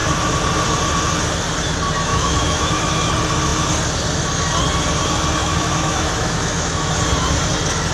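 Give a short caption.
Fire trucks' diesel engines and water pumps running steadily while pumping water to the aerial ladder's stream: a loud, unbroken drone with a constant whine.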